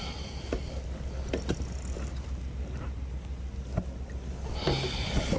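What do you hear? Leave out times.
Wind buffeting the microphone and water lapping around an inflatable float tube, with a few light clicks and two short high scratchy sounds while a hooked fish is brought in on rod and reel.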